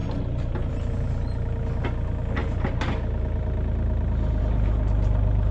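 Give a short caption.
Engine of a digging machine running steadily, with a steady whine over it and scattered sharp clunks and rattles while dirt is scooped.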